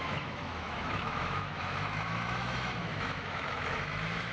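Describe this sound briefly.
1985 Caterpillar 910 wheel loader's 65 hp diesel engine running, revving up and down several times as the loader drives and works its bucket.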